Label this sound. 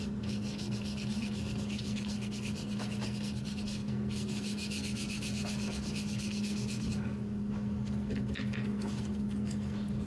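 paintbrush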